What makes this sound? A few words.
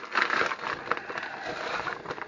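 plastic packaging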